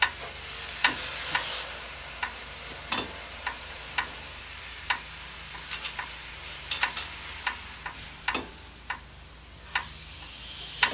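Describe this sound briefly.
Pneumatic nail guns firing over and over.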